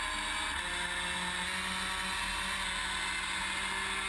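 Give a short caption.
V6 race car engine heard from inside the cockpit at racing speed. The pitch climbs and drops back again and again as the driver shifts up through the gears.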